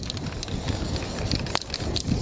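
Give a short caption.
Aerosol spray-paint can spraying in short hisses, with many sharp clicks and crackles.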